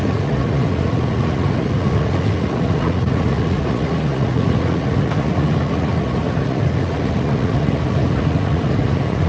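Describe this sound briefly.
Indesit IDC8T3 8 kg condenser tumble dryer running mid-cycle with a steady low motor hum.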